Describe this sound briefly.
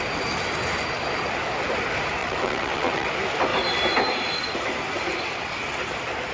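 O-scale model train rolling past close by.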